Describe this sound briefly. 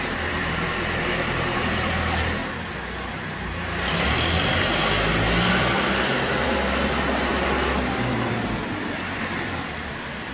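A loader's engine running under load, the revs rising and falling as it works.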